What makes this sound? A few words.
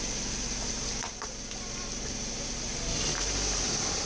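car tyre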